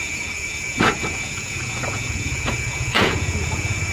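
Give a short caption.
Knife chopping into bamboo shoots: two sharp knocks.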